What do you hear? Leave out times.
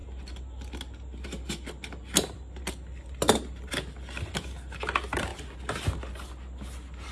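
Hands unboxing a plastic-wrapped toy kitchen set: crinkling shrink wrap, a box cutter scraping through the wrap and cardboard, and taps and knocks of the hard plastic case.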